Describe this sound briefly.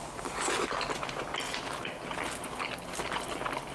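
A person chewing mouthfuls of carne asada fries, with many short crunches throughout.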